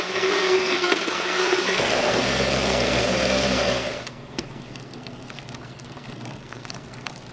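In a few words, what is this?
blender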